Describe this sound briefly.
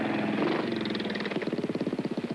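Single-cylinder trials motorcycle engine running at low revs, a quick steady exhaust beat under delicate throttle.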